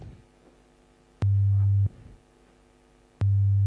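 A pure 100 Hz sine-wave tone, low and steady, played twice, each time for well under a second and starting with a sharp click.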